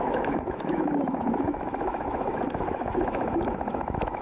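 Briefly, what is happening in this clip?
Muffled underwater sound picked up by a camera held below the surface: water sloshing and gurgling, with many small scattered clicks.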